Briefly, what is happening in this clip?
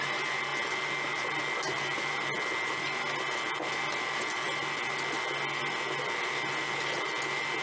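KitchenAid tilt-head stand mixer running steadily, its paddle beating soft cookie dough in a steel bowl, with a constant high motor whine over a low hum.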